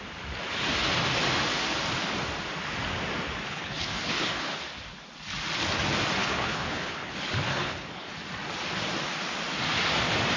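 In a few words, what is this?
ocean waves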